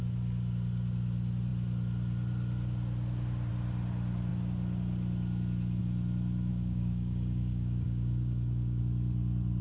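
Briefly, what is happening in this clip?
Nissan Skyline R34 GT-R's RB26DETT straight-six idling steadily through a custom 3-inch exhaust, holding one even note with no revving.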